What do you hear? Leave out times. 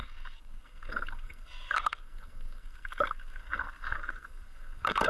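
Choppy sea water sloshing and splashing over a camera held at the surface, in irregular splashes over a steady low rumble.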